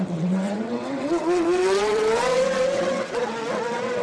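Single-seater racing car's engine pulling away hard from the start. Its pitch drops sharply as it changes up, then climbs steadily for about three seconds and holds high, with small dips near the end.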